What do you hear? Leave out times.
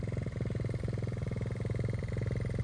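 1984 Honda Z50R mini bike engine idling steadily as it warms up, running through an aftermarket slip-on muffler.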